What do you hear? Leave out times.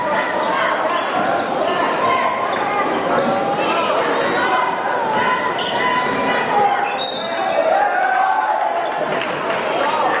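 Basketball game sound in a large gym: indistinct crowd and bench voices echoing, with a basketball bouncing on the hardwood floor and scattered short knocks and squeaks from play.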